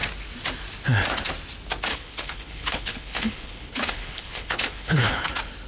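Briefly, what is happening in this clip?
Footsteps of several people crunching and snapping through dry leaves and twigs on a rocky slope, with a few short grunts of effort from the climbers.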